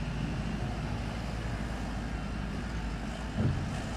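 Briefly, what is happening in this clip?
JCB 150X HD crawler excavator's EcoMAX diesel engine running steadily as the machine digs.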